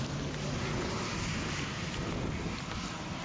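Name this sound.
wind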